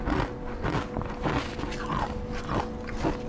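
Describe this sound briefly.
Close-miked crunching and chewing of shaved ice.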